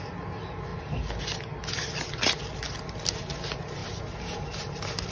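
Paper dollar bills rustling softly as a stack of banknotes is handled and spread out, with a few small crackles and clicks of paper.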